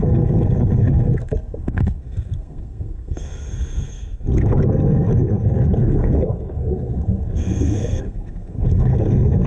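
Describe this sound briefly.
A scuba diver breathing through a regulator underwater.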